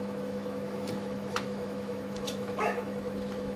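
A steady low hum, with a few faint clicks of the keyboard's plastic case and circuit board being handled, and one short brief rasp about two and a half seconds in.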